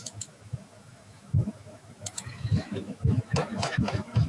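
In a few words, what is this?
room tone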